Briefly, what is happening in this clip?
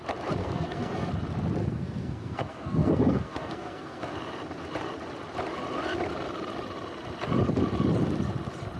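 RC car driving over pavement, heard from a camera mounted on the car: a motor whine that rises and falls under surging tyre, gravel and wind rush.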